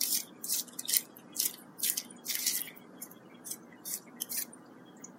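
Cat licking mover's stretch plastic wrap: a run of faint, short rasps of tongue on plastic, several a second, thinning out and stopping about four and a half seconds in.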